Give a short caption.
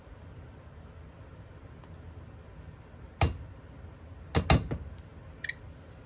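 A spatula and a container knock against the rim of a stainless-steel saucepan as ketchup is scraped out.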